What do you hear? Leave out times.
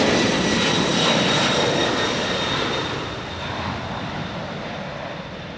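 Twin jet engines of a Boeing 767-300ER at takeoff thrust as the airliner rolls past and lifts off.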